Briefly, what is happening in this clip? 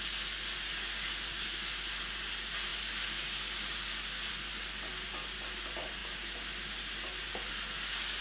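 Vegetables and shiitake mushrooms sizzling as they stir-fry in a hot wok, a steady frying hiss.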